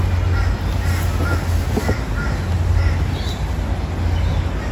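Birds calling in the background, a scatter of short high chirps, over a steady low hum.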